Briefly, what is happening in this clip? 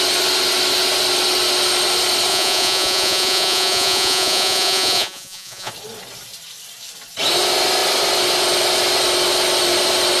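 Drill spinning a RIDGID FlexShaft drain-cleaning cable inside a blocked drain pipe, running in long stretches with a steady whine. It stops briefly a few times.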